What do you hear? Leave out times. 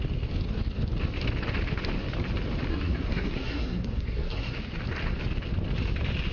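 Wind buffeting a helmet-mounted camera's microphone on a fast downhill mountain-bike descent, mixed with tyre and frame noise from the dirt trail and occasional sharp knocks over bumps.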